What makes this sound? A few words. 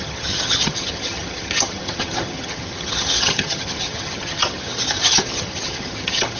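playing cards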